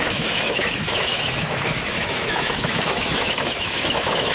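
Two radio-controlled monster trucks racing side by side across concrete: the steady whir of their motors and drivetrains mixed with tyre noise on the pavement, as they launch off small ramps near the end.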